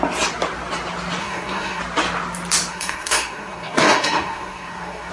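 Scattered clicks and cracks of crab-leg shells being broken apart, with the loudest sharp crack about three and a half seconds in.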